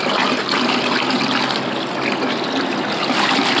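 Water from a garden hose running into a plastic bucket of liquid, a steady splashing gush as the bucket fills.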